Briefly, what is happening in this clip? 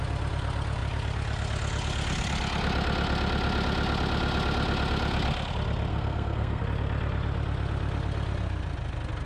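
1970s Massey Ferguson backhoe's Perkins diesel engine running.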